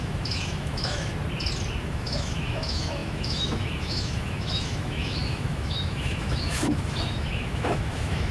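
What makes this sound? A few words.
chirping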